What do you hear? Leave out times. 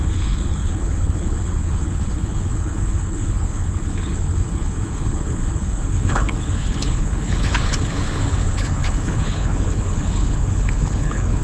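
Insects trilling steadily at one high pitch over a steady low rumble of wind and tyre noise from a fat-tire e-bike ride.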